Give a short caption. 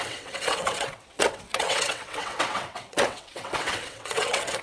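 Wooden fly-shuttle handloom being woven at a steady pace.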